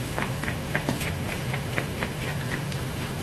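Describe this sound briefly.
Poodle chewing a dental chew.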